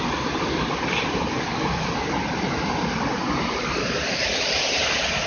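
Waterfall pouring into a rock pool: a steady rushing roar that grows a little louder and hissier near the end.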